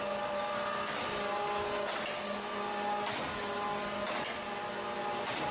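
A Mattison 12" x 48" surface grinder running under power: a steady machine hum with a sharp click about once a second.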